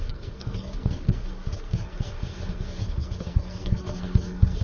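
Pencil writing on paper: light, irregular scratching strokes.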